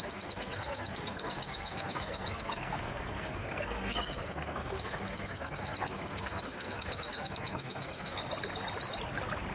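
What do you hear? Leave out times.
Oriental white-eye (pleci) singing.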